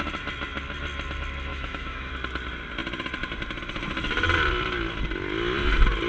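Two-stroke dirt bike engine running at low speed while riding on a dirt trail, its revs rising and falling several times past the middle.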